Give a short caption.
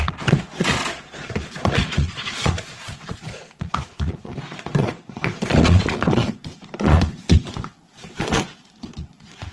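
Kittens scuffling on and inside a cardboard box: irregular thumps, knocks and scratching of paws against the cardboard, with a few louder thuds.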